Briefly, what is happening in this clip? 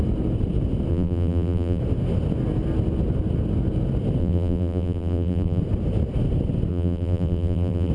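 BMW 328i being driven hard through an autocross course: a steady, loud rush of engine, tyre and wind noise. Short steady tones break through now and then.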